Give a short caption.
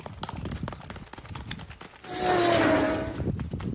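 Hoofbeats of a horse running on a gravel road, a quick, steady clatter of knocks.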